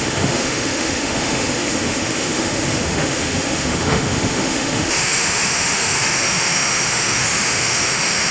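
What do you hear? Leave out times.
A-10C Thunderbolt II's twin TF34 turbofan engines running, a loud steady jet noise with a high whine, its tone shifting abruptly several times.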